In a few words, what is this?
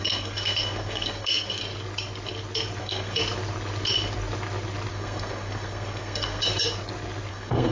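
spoon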